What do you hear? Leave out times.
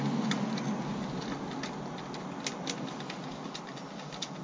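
Irregular clicks and taps of hard plastic as a car's interior trim panel is handled and parts are fitted to it, over a steady background hiss.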